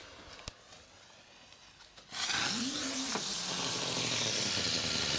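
A lit firework fuse sizzling for about three seconds, then a Lesli ground spinner catching and spinning with a loud, steady rushing hiss that cuts off suddenly about five seconds in.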